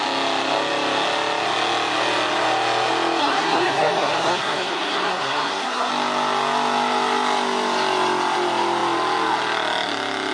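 Engine of a 1970s Ford pickup running flat out under heavy load as it drags a weight-transfer sled at a truck pull: one loud, steady engine note, its pitch dropping slightly near the end.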